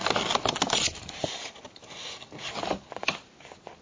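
Cardboard and plastic packaging being handled: a flurry of rustles and clicks in the first second, then scattered clicks with one sharp click about three seconds in.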